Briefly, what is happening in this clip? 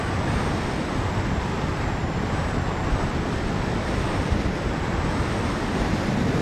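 Penguin FPV plane's electric motor and propeller whining at a steady pitch.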